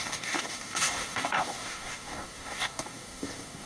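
A picture book's paper page being turned by hand: faint scattered rustles and light ticks, the strongest about one and a half seconds in.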